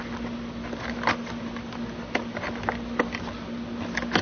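Scattered light clicks and rustles of a doll's plastic and cardboard packaging being handled as the doll is taken out, over a steady faint hum.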